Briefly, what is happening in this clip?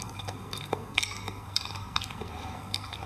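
Close-miked chewing of soft dragon fruit, with scattered small wet clicks and smacks of the mouth over a steady low hum.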